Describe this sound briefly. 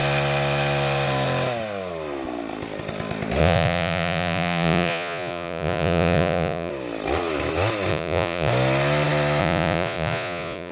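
Small two-stroke chainsaw cutting through the limbs of a felled tree.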